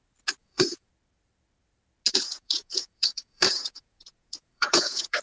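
Small rubber hand brayer rolled back and forth through wet paint, giving short tacky clicking and crackling strokes in irregular bursts, with brief pauses between them.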